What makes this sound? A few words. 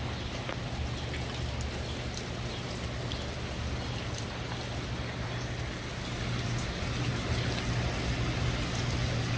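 fountain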